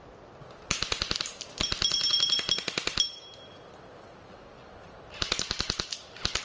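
Airsoft rifle firing rapid full-auto bursts of clicking shots: two bursts close together about half a second in, the second lasting about a second and a half, then two shorter bursts from about five seconds in.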